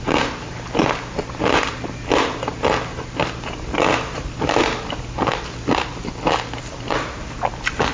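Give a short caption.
Crispy baked pork belly skin crunching between the teeth, close to the microphone.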